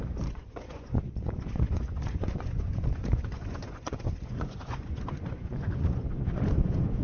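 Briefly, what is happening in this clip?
Mountain bike descending a rocky trail: tyres crunching and clattering over stones and the bike rattling over the bumps, with wind rumbling on the microphone.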